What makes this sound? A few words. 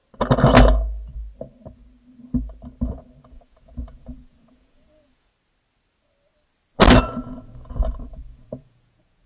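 shotgun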